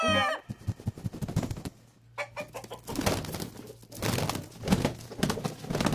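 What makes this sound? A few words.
rooster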